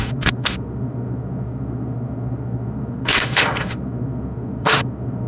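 Sheets of paper being handled and shuffled: several brief rustles and flicks, with a steady low hum underneath.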